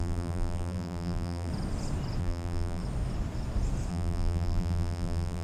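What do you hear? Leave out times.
Night insects calling: a steady high-pitched trill that pulses in places.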